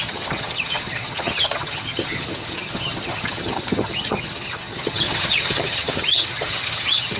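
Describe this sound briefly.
A flock of ducklings peeping: many short, high peeps in quick, irregular succession.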